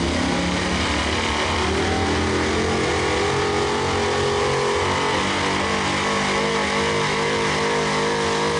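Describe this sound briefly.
Gas engine of a 1970s Ford crew-cab pickup at full throttle pulling a weight-transfer sled.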